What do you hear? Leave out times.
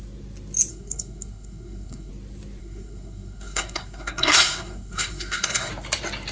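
Small stainless steel M6 nuts and bolts clicking and rattling as they are handled and fitted into a plastic weatherproof box.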